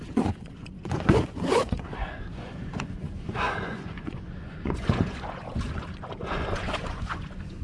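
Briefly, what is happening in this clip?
Irregular knocks, scrapes and rustling as a freshly caught yellowfin tuna is handled and stowed in an insulated fish bag on a plastic fishing kayak.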